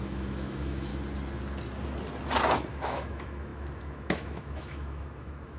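Bicycle riding over level-crossing rails: a short rattling burst about two seconds in, a smaller one just after, and a sharp click about four seconds in, over a low rumble that slowly fades.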